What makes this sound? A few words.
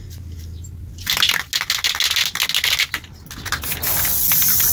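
spray can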